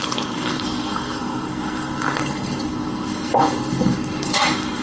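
Tableware sounds: water poured into a glass mug at the start, then one sharp clink about three and a half seconds in and two lighter knocks within the next second.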